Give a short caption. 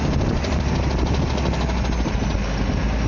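Loaded logging truck's diesel engine revving up and down again and again as it labours under load through deep mud, over a steady low rumble.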